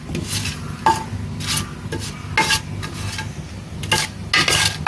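Wooden spatula scraping and knocking against the inside of a metal pressure cooker in short, irregular strokes while stirring whole spices in hot oil, over a steady low hum.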